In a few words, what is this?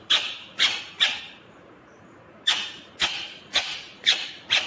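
parakeet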